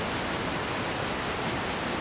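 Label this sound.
TV static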